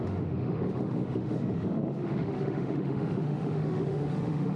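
Busy street noise: a steady, loud, low rumble of traffic.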